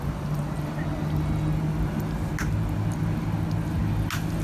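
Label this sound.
water drip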